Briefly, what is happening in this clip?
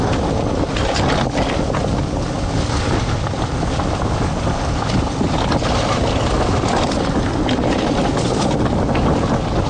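Wind buffeting the microphone over the steady rumble and rattle of a four-wheeled dog training cart rolling fast on a dirt trail, with scattered clicks from the cart's metal frame.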